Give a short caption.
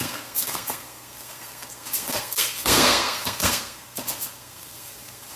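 Thuds of a gymnast's hands and feet landing on a folding tumbling mat, with lighter footfalls between.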